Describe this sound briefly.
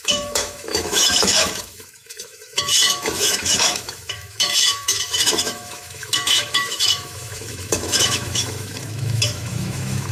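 A metal spatula stirring and scraping mutton and masala around a pressure cooker pot, in several runs of quick strokes with pauses between, over a low sizzle of frying. This is the masala being bhuna-fried on a high flame.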